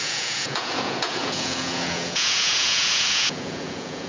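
Metal fabrication shop noise in quick cuts: an angle grinder grinding steel, a few sharp metal clanks about a second in, then a loud steady hiss for about a second that drops to a quieter hiss near the end.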